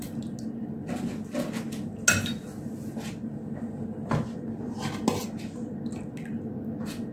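Metal spoon clinking and scraping against a large aluminium cooking pot and a serving bowl as pieces of stewed lamb are lifted out: a handful of scattered clinks, the loudest about two and a half seconds in, over a steady low hum.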